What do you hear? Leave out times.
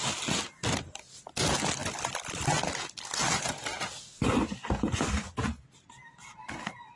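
Packing tape being pulled off and a cardboard box torn and opened by hand.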